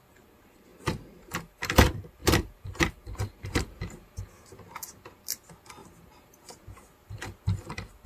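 Irregular small plastic clicks and taps of a model train locomotive being handled and set on the track by hand, starting about a second in.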